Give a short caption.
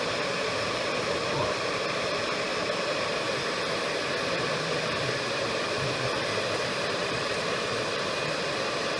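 Hot-air blower running steadily at full speed: an even rush of air with a faint steady motor whine, blowing hot air onto a heat-responsive model.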